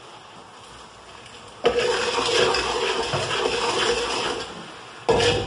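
A metal spatula scraping and stirring in a large metal uruli of boiling sugar syrup, starting suddenly about one and a half seconds in, pausing briefly near the end, then starting again. Before the stirring there is only a faint hiss.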